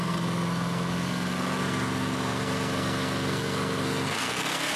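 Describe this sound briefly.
Twin-turbo V8 of a box Chevy Caprice drag car.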